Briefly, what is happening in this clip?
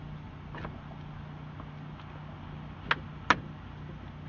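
Sharp clicks of a small metal pry tool working loose plastic door-trim pieces: a few scattered clicks.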